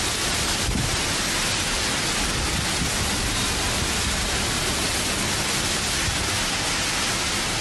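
Hurricane wind and heavy rain, a steady dense hiss, with low gusts buffeting the microphone, the strongest about a second in.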